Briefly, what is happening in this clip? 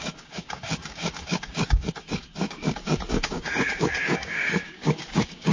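A knife scraping the scales off a grouper (lapu-lapu) held on a wooden board, in quick repeated rasping strokes.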